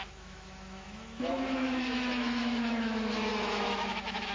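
Two-stroke engines of 80 cc Grand Prix racing motorcycles running at high revs on track. The sound drops away briefly near the start, comes back strongly after about a second and a half, and its pitch then falls slowly.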